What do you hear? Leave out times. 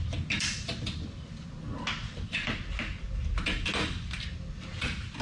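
Plastic push-pin clips being pried out of a Toyota Prius's plastic under-engine skid plate with a body panel removal tool: a string of irregular sharp clicks and snaps.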